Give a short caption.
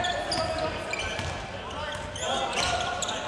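Basketball game sounds in a gymnasium: the ball bouncing on the hardwood court and players' and bench voices shouting, echoing through the hall.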